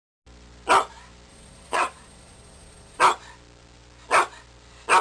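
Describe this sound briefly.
A dog barking.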